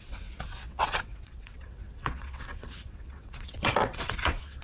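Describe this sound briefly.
Close-up handling of a leather Traveler's Notebook cover as a paper notebook refill is fitted in and fastened with its elastic cord.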